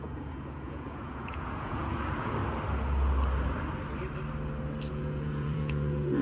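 Road traffic: a passing vehicle's engine running, growing steadily louder as it approaches, with a few sharp clicks.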